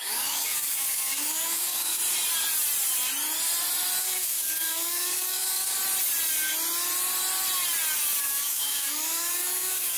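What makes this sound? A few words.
electric planer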